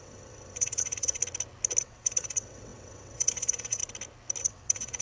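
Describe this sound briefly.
Failing 2.5-inch hard drive from a Mac mini.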